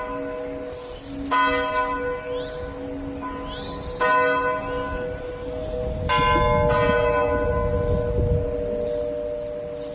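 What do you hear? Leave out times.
Church tower bells ringing together in full peal as the ringing dies down.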